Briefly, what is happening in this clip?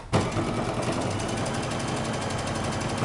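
Electric sewing machine stitching at a fast, even rhythm as a sleeve is sewn into the armhole of a knit dress.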